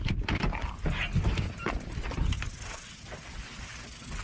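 Irregular clicks and knocks inside a moving pickup truck's cab, dense at first, then giving way to a soft hiss with scattered ticks.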